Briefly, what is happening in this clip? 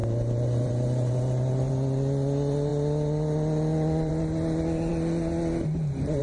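Kawasaki Z1000's inline-four engine accelerating hard through the gears.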